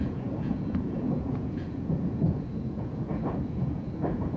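Passenger train running along the track, heard from inside the carriage: a steady low rumble with scattered clicks and knocks from the wheels and rails, and one louder knock about halfway through.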